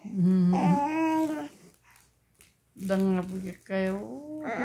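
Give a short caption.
Baby vocalizing.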